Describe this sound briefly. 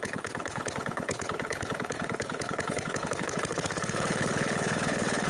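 Small single-cylinder diesel engine on an irrigation water pump, hand-cranked into life.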